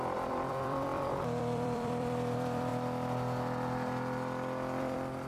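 Ferrari 250 LM's 3.3-litre V12 pulling hard under acceleration, its pitch climbing. About a second in, an upshift drops the revs, and then they climb slowly again. The sound fades near the end.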